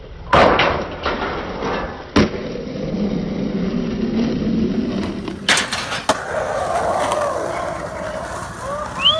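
Skateboard landing a gap onto a metal-topped ledge with a loud clack about half a second in, grinding along it, and dropping off with another clack about two and a half seconds in, then the wheels rolling on concrete. Two more sharp board clacks follow about six seconds in.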